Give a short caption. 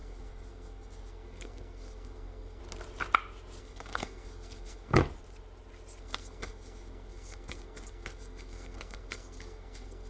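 Tarot cards being handled and shuffled by hand, giving scattered papery flicks, snaps and taps.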